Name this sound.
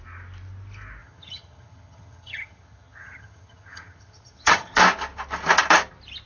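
hand tool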